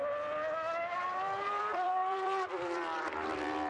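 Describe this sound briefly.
2012 Formula One car's 2.4-litre Renault V8 (Red Bull) running at high revs as it accelerates past.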